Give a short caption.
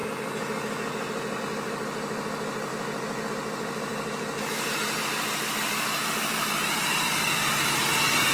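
LBZ Duramax 6.6-litre V8 turbo-diesel idling steadily in −4 °F cold after a cold start.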